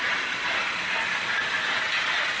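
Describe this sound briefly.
Märklin HO model timber train rolling over the layout's track and points.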